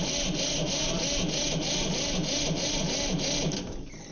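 A 1960 Massey Ferguson 200 tractor's diesel engine cranking on its starter motor from cold, with an even rhythm of about three to four compression strokes a second. It does not fire, and the starter stops about 4 seconds in; the owner puts the failure down to fuel.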